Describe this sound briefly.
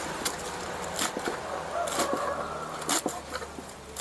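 Kitchen knife chopping papaya leaves on a wooden block.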